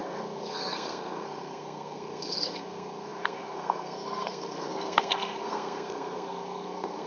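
Hooked trout splashing and swirling at the lake surface while it is fought close to the bank: faint, scattered splashes, with a sharper splash or click a little past halfway.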